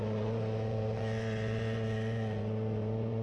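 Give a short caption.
Small gasoline engine running at a constant high speed, held at full throttle, which the rider puts down to a throttle stuck wide open.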